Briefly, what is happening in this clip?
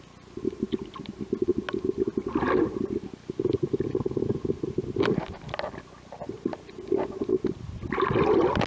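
Underwater sound picked up by a handheld camera: muffled water movement and handling rumble with small crackles.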